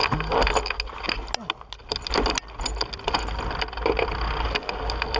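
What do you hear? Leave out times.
Mountain bike ridden over a rough, rocky dirt trail, heard from a camera mounted on the rider: wind buffeting the microphone with a steady rumble, and tyres on dirt and rock with a constant rapid rattle and clatter of the bike over the stones.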